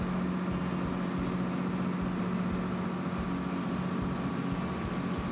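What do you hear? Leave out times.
Steady engine drone of a small passenger ferry under way, holding one even low pitch, over a constant rush of wind and water.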